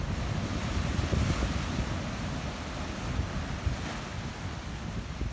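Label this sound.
ocean surf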